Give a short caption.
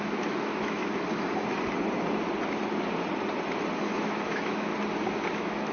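Automatic card feeder and top-labeling machine running: a steady whir of its conveyor and feeder motors, with a constant hum and scattered faint clicks.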